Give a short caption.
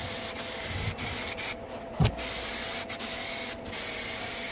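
Aerosol spray-primer can hissing in passes over a wooden chest, the hiss breaking off briefly now and then, with a few sharp knocks scattered through.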